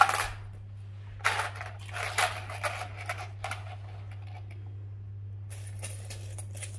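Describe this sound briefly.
Metal coins clinking and jingling in irregular bursts as a small child's hands scoop up and drop handfuls of them onto a pile of coins.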